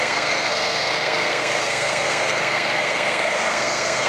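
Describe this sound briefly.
A pressure washer's engine running steadily while an MTM foam cannon sprays soap foam onto a car with a continuous hiss.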